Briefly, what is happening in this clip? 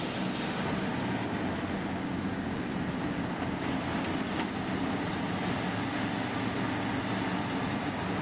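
Heavy diesel engine of a CAT 5130 excavator running hard while it digs and loads a haul truck, its pitch rising and falling with the work.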